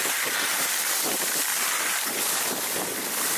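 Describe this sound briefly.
Wind rushing over the microphone of a camera carried by a skier going downhill, with the hiss and scrape of skis carving on packed snow, swelling and easing with each turn.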